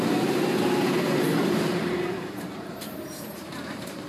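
Mercedes M447hG compressed-natural-gas engine of a Mercedes O405 bus pulling under load, heard from inside the passenger cabin, with a whine that rises and then falls. About halfway through, the engine note drops away as the bus eases off, leaving quieter road noise and small rattles.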